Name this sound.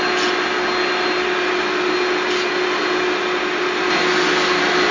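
machine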